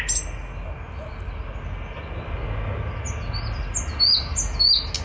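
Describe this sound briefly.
Nightingale singing in separate phrases with pauses between them: runs of repeated piping notes, short whistles and dry, rapid rattling trills, over a low steady rumble.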